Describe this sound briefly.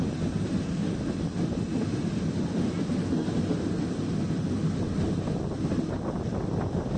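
Passenger train carriage running steadily along the track, heard from an open window.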